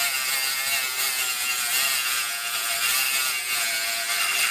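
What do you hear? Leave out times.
Drill Master rotary tool motor spinning up with an even whine.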